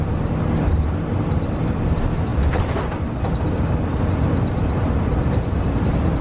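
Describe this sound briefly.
Cabin noise of a 2012 Gillig hybrid bus under way: the Cummins ISL9 diesel drivetrain running with road and tyre noise.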